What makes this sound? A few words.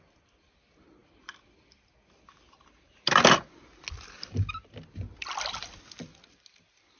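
water splashing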